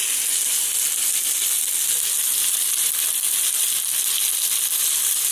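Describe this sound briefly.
Potato strips and green chillies sizzling as they fry in oil in a pan, a steady hiss.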